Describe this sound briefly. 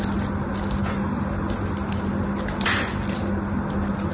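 Craft knife shaving and cutting into a dry bar of soap: scraping and crackling as flakes break off, with a few sharper cracks.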